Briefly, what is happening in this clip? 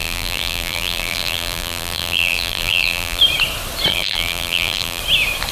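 Songbirds chirping: a continuous run of short, quick chirps over a low, steady background rumble.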